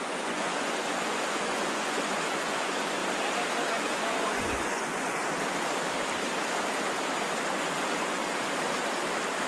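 River water rushing over rapids below a falls: a steady, even rush of current.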